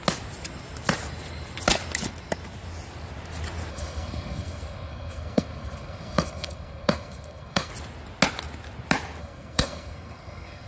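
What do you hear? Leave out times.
Dewalt 20 oz camper's axe.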